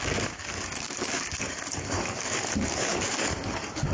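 Plastic seal wrapper being pulled off a magazine, crinkling and rustling throughout.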